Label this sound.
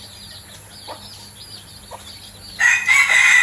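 rooster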